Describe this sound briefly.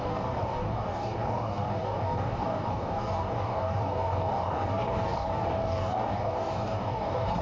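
Sotetsu Series 20000 electric train running at steady speed, heard from inside the passenger car: a steady rumble of wheels on rail with a steady hum, and a few sharp knocks from the running gear.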